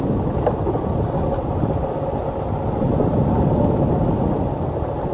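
Motorcycle engine, the single cylinder of a Suzuki Gixxer SF 155, running steadily on a rough stony track, with a single sharp knock about half a second in.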